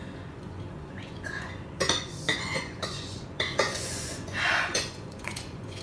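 Chopsticks clicking against plates and bowls while eating, a series of sharp clicks starting about two seconds in, mixed with chewing.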